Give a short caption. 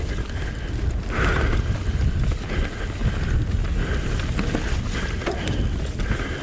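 Wind buffeting the mountain-bike rider's camera microphone during a fast trail descent, with frequent rattles and knocks from the bike over rough ground.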